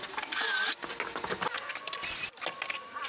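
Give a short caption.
Drill boring pocket holes through a pocket-hole jig in two short bursts of cutting, with clicks and knocks as the jig and its clamp are handled.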